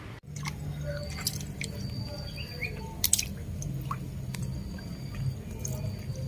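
Water dripping and lapping in a plastic tub as baby monkeys move about in it, with scattered small drips and clicks. This follows about a second of steady faint hiss that cuts off suddenly.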